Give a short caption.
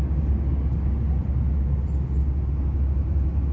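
Steady low rumble of engine and tyre noise heard inside a van's cabin while it is driven along a highway.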